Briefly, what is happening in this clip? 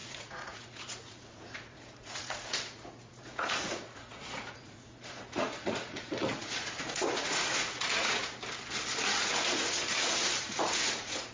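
Plastic packaging and paper rustling and crinkling as packed items are handled and pulled out of a cardboard box.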